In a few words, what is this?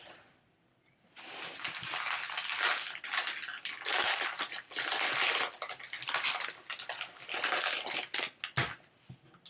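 card pack wrapper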